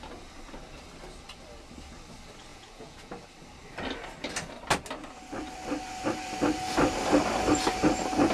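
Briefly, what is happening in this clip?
Steam train getting under way.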